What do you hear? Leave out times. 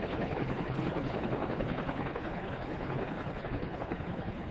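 Rotor noise of several Army helicopters, among them a tandem-rotor CH-47 Chinook, lifting off and flying away. The steady rotor chop fades gradually as they leave.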